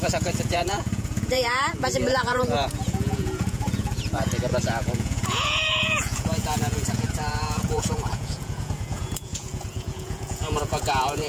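A small engine running steadily with a fast low pulse, with voices talking over it.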